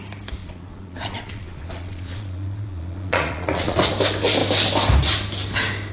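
Rapid clicking and scrabbling of an American Shorthair kitten's claws on a laminate floor as it dashes off, lasting about two and a half seconds from about halfway through, with one low thump near the end of the run.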